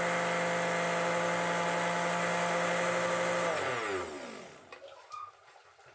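Electric mixer grinder running at steady high speed, then switched off about three and a half seconds in, its pitch falling as the motor winds down. After that, faint clinks of a ladle stirring in an aluminium pot.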